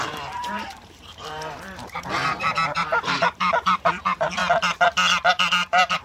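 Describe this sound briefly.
Domestic geese, Toulouse and hybrid, honking loudly in rapid, repeated calls.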